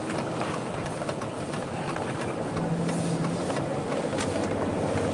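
Steady road and engine noise of a shuttle van driving slowly, heard from inside the cabin, with a few light clicks.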